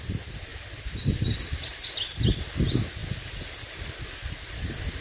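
A songbird sings a short run of quick, high, down-slurred chirps about a second in, over a steady high hiss from the surroundings. A few low thumps come midway, the loudest moments.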